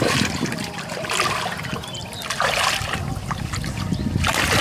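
Hands splashing and sloshing in shallow muddy water as they grope along the bottom, in several separate splashes; the loudest comes near the end.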